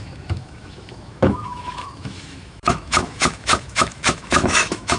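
Kitchen knife chopping green onions on a wooden cutting board, in quick even strokes of about four a second that start about halfway through. A single knock comes a little earlier.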